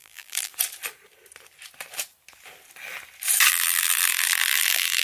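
Plastic Lego pieces poured from a pick-a-brick cup into a clear plastic tray: a few light clicks of handling, then a loud clattering cascade of bricks, tiles and flowers lasting about two seconds, starting a little past the middle.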